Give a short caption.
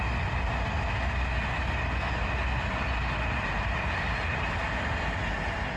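Passenger train passing at speed on the main line: a continuous rumble and rush of wheels on rails with some steady whine. The sound swells and eases in three waves.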